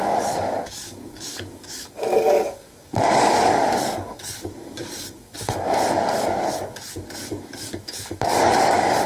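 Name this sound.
paintbrush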